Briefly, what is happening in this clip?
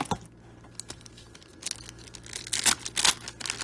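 A few light clicks of handling.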